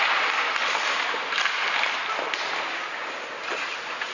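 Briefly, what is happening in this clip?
Ice hockey play in an arena: skate blades scraping on the ice and hockey sticks clacking on the ice and puck, a steady scraping hiss dotted with sharp clicks.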